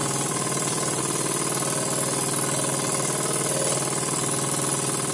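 Jensen 35 1/2 toy live-steam engine running steadily, driving a model bandsaw by its belt, with a fast, even mechanical beat.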